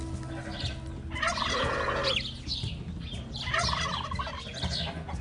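Turkey gobbling: a rapid warbling call about one and a half seconds in, with short higher bird calls scattered around it.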